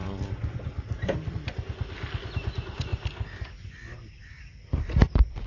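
Handling and rustling noise from a phone carried through tall grass: a fast run of dull thumps, then a few loud knocks about five seconds in.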